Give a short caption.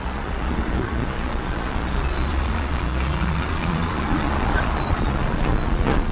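MAZ city bus pulling in at the stop and standing with its engine running.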